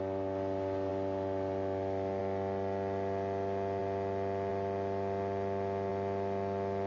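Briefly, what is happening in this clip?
LN-3 Seagull's pusher engine and propeller running steadily at power, heard from inside the cockpit as a constant drone.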